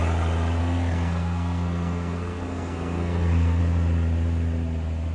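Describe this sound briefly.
Diesel engine of a loaded Hino dump truck pulling away on a gravel road.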